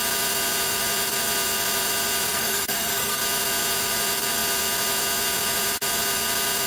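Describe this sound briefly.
Loud, harsh, digitally distorted drone made of many steady held tones over a buzzing noise.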